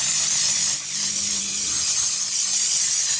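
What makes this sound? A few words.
steam cleaner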